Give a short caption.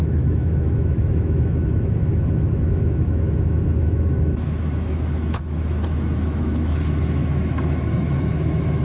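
Cabin noise of a Boeing 737-800 in flight, heard at a window seat over the wing.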